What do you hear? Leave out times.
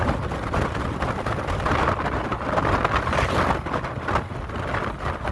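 Steady rushing wind and road noise from a car travelling at highway speed, with gusts buffeting the microphone.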